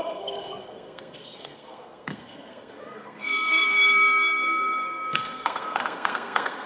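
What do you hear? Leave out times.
Basketball game sounds in a large hall: a ball bouncing on the hardwood court and players' sneakers, with voices throughout.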